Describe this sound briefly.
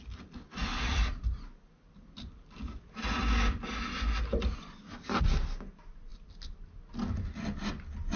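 Utility knife blade scoring and cutting along a traced outline in the MDF edge of a door: irregular scraping strokes of the blade across the board.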